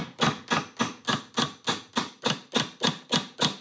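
Rapid, evenly spaced hammer blows, about four a second, driving the countershaft of a Volvo M410 gearbox further forward so that it seats for a countershaft end-play check.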